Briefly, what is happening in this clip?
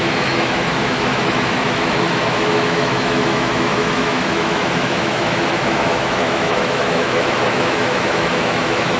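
Steady drone of jet aircraft engines on the airport apron, with a faint high whine.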